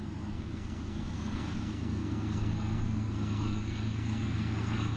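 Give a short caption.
Kirovets K-700A's 14.9-litre YaMZ-238NB V8 diesel working steadily under load while pulling a disc cultivator, with a thin high whistle over the engine note.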